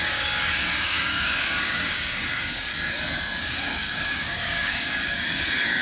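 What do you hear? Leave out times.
Industrial multi-blade rip saws sawing logs into square timber: a loud, continuous high whine over dense sawing noise.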